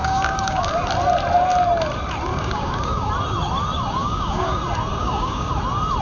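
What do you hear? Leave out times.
Crowd voices.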